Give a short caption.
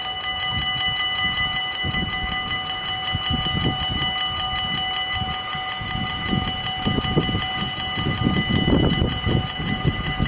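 Level-crossing warning bells ringing in fast, even strokes as the crossing's lights flash and its barriers lower for an approaching train.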